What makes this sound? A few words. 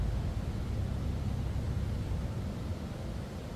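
background noise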